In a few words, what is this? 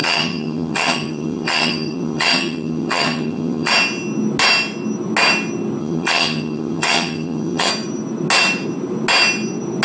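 hammer on anvil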